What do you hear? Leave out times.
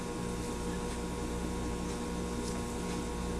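Steady electrical mains hum, with a few faint light clicks scattered through.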